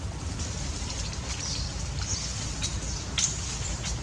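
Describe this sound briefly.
Short, high-pitched animal chirps, repeated irregularly many times over a steady low rumble, with a few faint clicks.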